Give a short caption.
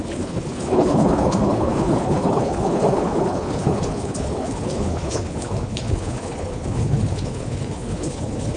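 Thunderstorm.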